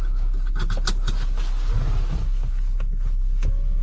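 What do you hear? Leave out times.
Chery Tiggo 8's 1.6-litre petrol engine and road noise heard from inside the moving car: a steady low rumble with scattered clicks and knocks.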